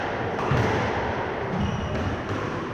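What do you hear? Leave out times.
Squash ball being struck by rackets and hitting the court walls during a rally.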